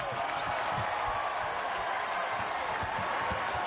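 A basketball being dribbled on a hardwood court, a run of short low bounces, over the steady noise of an arena crowd.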